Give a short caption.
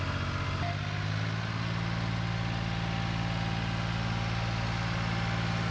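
International 275 tractor engine running under a working loader.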